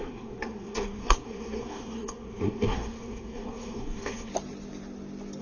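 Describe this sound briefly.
Hand work on a leather cover for a car armrest: scattered sharp clicks and snips of scissors and handling.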